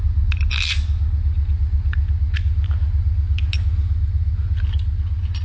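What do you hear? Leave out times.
Light metallic clicks and clinks as a Harley Twin Cam rocker arm support plate with its rocker arms is handled and set onto the cylinder head.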